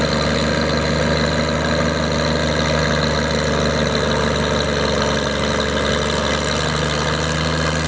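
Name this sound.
tractor engine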